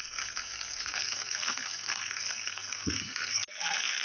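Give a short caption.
Steady hiss of rushing floodwater, strongest in the high range.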